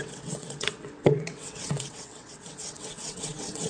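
A plastic hand roller is rolled and pressed over a polytunnel repair-tape patch on thin poncho fabric, with rubbing and crinkling of the fabric and scattered clicks. There is one louder knock about a second in.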